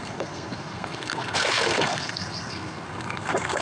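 Water splashing as a small northern pike is released over the side of a kayak, with one loud splash about one and a half seconds in as the fish kicks away, then a few smaller splashes and knocks near the end.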